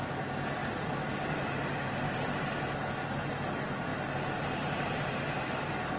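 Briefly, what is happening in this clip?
Steady low hum with an even hiss of background noise and no distinct events.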